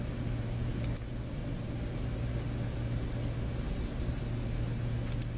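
Steady low background hum, with a few faint mouse clicks about half a second in and near the end.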